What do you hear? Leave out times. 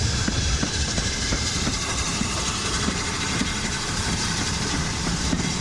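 A steam-hauled train running past on the heritage line: a heavy rumble of wheels on rails with repeated clicks over the rail joints.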